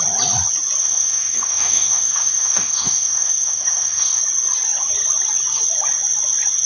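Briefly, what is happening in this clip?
Tropical forest insects droning: a steady, high-pitched buzzing chorus that holds unbroken throughout.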